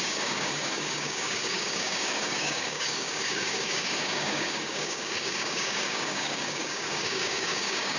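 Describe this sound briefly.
Freight train of steel gondola cars rolling past: a loud, steady rolling noise of wheels on rail, with occasional clacks as the cars' wheel sets go by.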